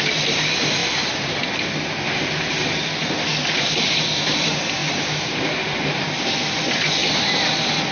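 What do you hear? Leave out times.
Industrial programmable pattern sewing machine running, stitching through a clear plastic template.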